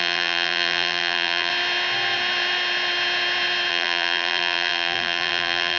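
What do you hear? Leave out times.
CNC milling machine spindle running with a fine pointed bit cutting into a hard drive platter: a steady whine over the hiss of the cut.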